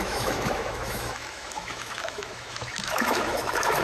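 Flowing creek water, then from about three seconds in a hooked fish thrashing and splashing at the surface.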